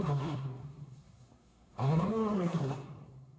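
A tiger roaring twice, each roar a drawn-out call that rises and then falls in pitch; the second begins about two seconds in.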